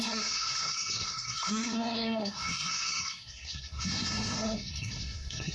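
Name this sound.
goat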